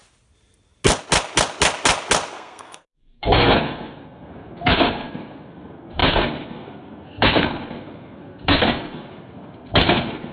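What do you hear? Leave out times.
Semi-automatic pistol fired in rapid strings.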